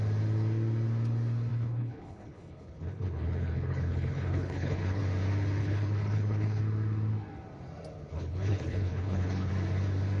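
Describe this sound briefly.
Mercedes-Benz 1620 truck's six-cylinder diesel engine pulling hard under load, heard from inside the cab, with a short drop in sound at each of about four gear changes.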